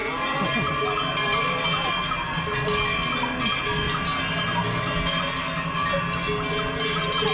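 Many cowbells hung on the necks of a herd of cows ring and clang together without pause as the cows walk past close by.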